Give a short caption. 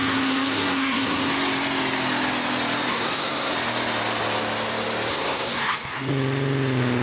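Modified pulling tractor engines running hard under load. A steady, heavy engine note carries a high, slowly falling whine.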